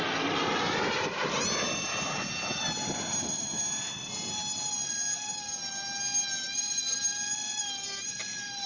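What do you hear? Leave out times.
Compact cordless cutoff tool (Milwaukee M12 Fuel) with a 3-inch diamond tile and stone blade cutting natural stone tile.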